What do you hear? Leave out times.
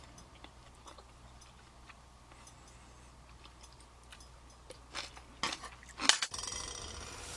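A metal spoon clinking and scraping against a stainless steel pot in a cluster of sharp strokes, and again a few more later.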